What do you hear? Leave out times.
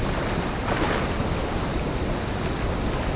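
Wind rumbling on the microphone over the steady wash of the sea.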